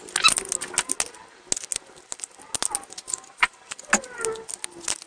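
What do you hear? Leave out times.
Small clicks and taps of laptop parts being handled and fitted: ribbon-cable connectors pressed home and the battery seated in the chassis.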